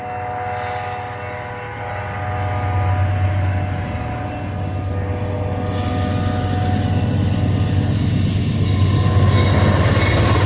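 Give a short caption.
Air horn of Norfolk Southern GE C40-9W locomotive 9478 leading a freight train.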